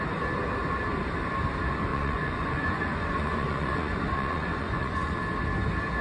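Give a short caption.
Steady rumble and hum of Washington Metro station machinery, with two steady high whining tones over it and no change in level.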